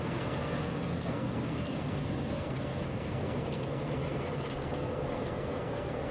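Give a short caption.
Two end-cab diesel switcher locomotives passing at low speed, their engines running with a steady, loud drone and scattered sharp clicks.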